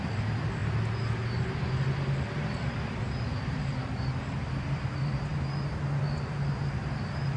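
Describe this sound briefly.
Open-air ambience: insects chirping in a steady, evenly pulsing high trill over a low, steady rumble.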